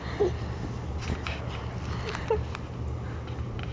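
A steady low hum with a few faint light knocks, and two short vocal sounds, one about half a second in and one about two and a half seconds in.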